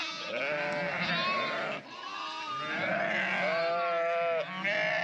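A flock of Sönmez dairy sheep bleating, many voices overlapping continuously, with one louder, longer bleat about three and a half seconds in.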